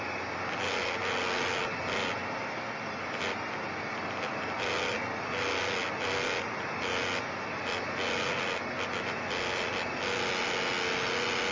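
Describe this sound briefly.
Heavy diesel engine of an earthmoving scraper running steadily under load while the scraper cuts and loads dirt into its bowl.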